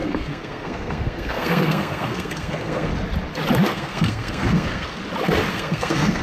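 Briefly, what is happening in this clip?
Canoe paddled upstream against a river current.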